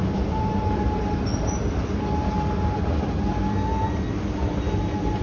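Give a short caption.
Escalator machinery running with a steady low rumble and a thin whine that drops in and out.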